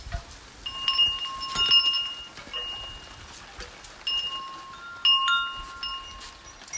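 Wind chimes ringing: clear metallic tones struck at irregular moments, several sounding together and ringing on for about a second each, over the steady hiss of rain.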